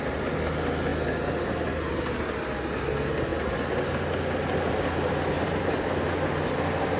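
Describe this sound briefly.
Heavy diesel engine of earthmoving machinery, a bulldozer or dump truck, running steadily under load.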